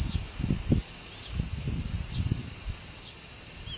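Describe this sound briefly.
A steady high-pitched insect chorus drones from the summer trees.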